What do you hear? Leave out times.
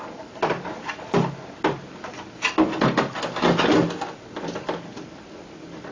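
Plastic computer speaker knocking and scraping against the plastic case of a CRT monitor as it is pressed into place on the monitor's side.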